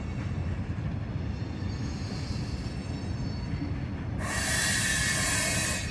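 Freight cars rolling slowly through a rail yard: a low, steady rumble of wheels on rail. About four seconds in, a loud hiss rises over it for about a second and a half, then stops.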